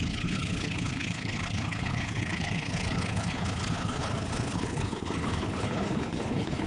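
Engine of a KAI CC201 diesel-electric locomotive running loudly and steadily as it passes close by, hauling passenger coaches.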